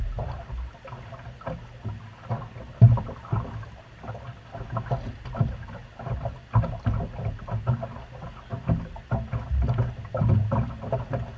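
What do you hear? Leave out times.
Water slapping against a drift boat's hull, with many irregular knocks and thumps in the boat.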